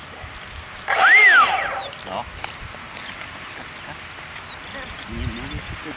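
Electric ducted fan of a model BAE Hawk jet briefly run up and back down, a whine that rises and falls within about a second.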